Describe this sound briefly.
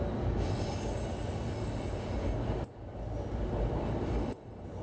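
Tren Urbano metro train running on elevated track, heard from inside the car.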